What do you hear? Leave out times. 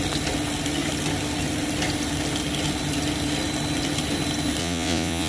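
Tapioca pearl-making machine running with a steady motor hum and frequent light mechanical clicks, while water pours from its cutter outlet and splashes into a steel tank.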